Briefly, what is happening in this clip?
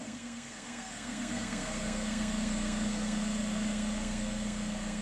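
Exhaust note of a 2016 Toyota Corolla LE's 2ZR-FE 1.8-litre four-cylinder through its factory exhaust, heard at the tailpipe. The engine is held at high revs.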